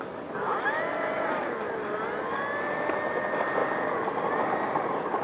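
The E-Flite Turbo Timber 1.5's electric motor and propeller whine as it throttles up to taxi down the runway. The whine starts under half a second in, and its pitch dips and then rises again as the throttle changes.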